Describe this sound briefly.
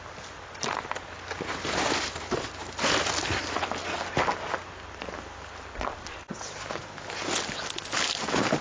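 Footsteps on a compost heap of chopped garden cuttings, with flattened cardboard rustling and scraping as it is laid down in sheets: a run of irregular crackling and crunching noises.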